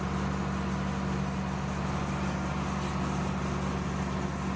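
Tractor running a PTO-driven H&S feed mixer: a loud, steady machine drone with a deep hum underneath.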